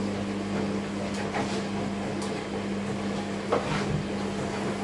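Light knocks and handling noises as raw meat is taken from a plastic bowl and set on a wooden cutting board, the sharpest knock about three-quarters of the way through. Under them runs a steady low hum from a kitchen appliance.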